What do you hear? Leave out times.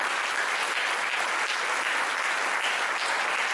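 Audience applauding steadily: a dense, even clapping from a large crowd.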